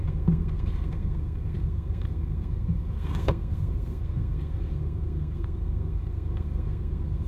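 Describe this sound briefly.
A steady low hum of background noise.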